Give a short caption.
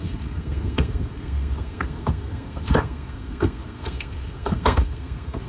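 Cardboard jigsaw puzzle pieces being handled and set down on a table: faint, irregular light clicks and taps.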